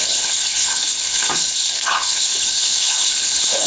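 Grated coconut and jaggery sizzling in ghee in a metal pan as a spatula stirs through the filling, with a steady sizzle and a few scrapes against the pan, the sharpest about two seconds in.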